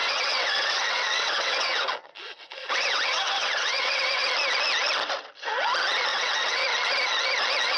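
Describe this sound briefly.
LaTrax Teton RC truck's brushed electric motor and gear drivetrain whining loudly, heard from a camera riding on the truck, its pitch wavering up and down with the throttle.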